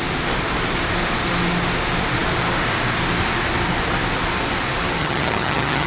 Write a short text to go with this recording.
In the train station platform, Train arrives and leaves